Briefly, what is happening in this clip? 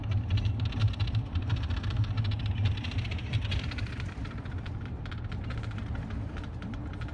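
Winnebago Navion slide-out room moving in or out, squeaking and rattling as it travels, over a steady low hum.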